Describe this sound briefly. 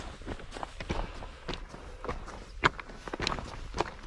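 Footsteps of a hiker walking down a mountain path, a steady run of step impacts, broken by brief silent gaps where short clips are cut together.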